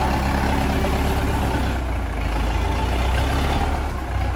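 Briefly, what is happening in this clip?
Zetor 6718 tractor's four-cylinder diesel engine running steadily at idle, with a deep low rumble.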